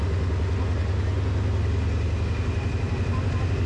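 Diesel-electric locomotive engine idling, a steady deep drone with no change in pitch.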